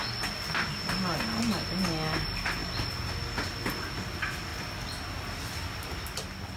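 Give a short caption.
Kitchen handling sounds.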